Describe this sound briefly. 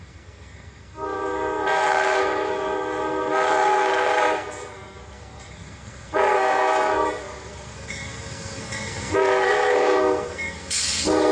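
Amtrak passenger train passing close by: the locomotive's air horn sounds a series of blasts, long and short in turn, as for road crossings, over the steady low rumble of the coaches' wheels on the rails.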